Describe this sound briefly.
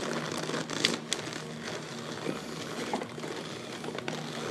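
Stiff leather clothing and a laced leather tall boot rustling as they are moved and handled.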